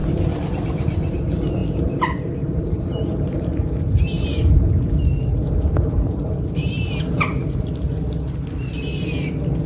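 Birds calling over a steady low background rumble: a few short, sharp rising chirps and several brief wavering high-pitched calls, each lasting under a second.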